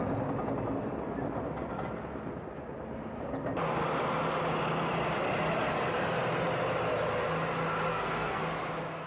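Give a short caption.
Diesel engines of heavy road-building machinery running continuously.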